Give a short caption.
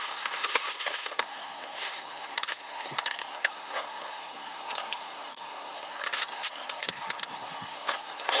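Packing being handled by hand: a plastic bag crinkling and rustling, and foam packing pieces and tape being pulled off a printer, making many sharp clicks and crackles.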